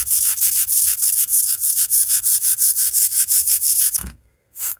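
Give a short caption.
Stiff brush scrubbing rapidly back and forth over a wet, rusty pocket knife blade, scouring off rust and dirt in soapy water.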